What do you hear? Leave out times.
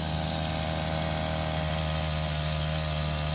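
Diesel engine of a John Deere utility tractor running steadily at a fast idle, its pitch dipping briefly now and then as it takes load.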